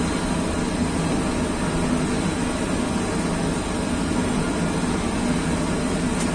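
Five church bells in E-flat, cast by Pruneri and Ottolina, being rung by rope from the ringing chamber beneath them. They are heard as a steady, dense wash of sound without distinct strokes.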